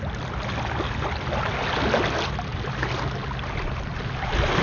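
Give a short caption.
Low, steady engine hum of boat traffic on the fjord.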